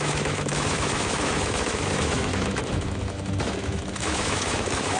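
Rapid automatic gunfire, machine guns firing continuously with overlapping shots, easing a little about three seconds in.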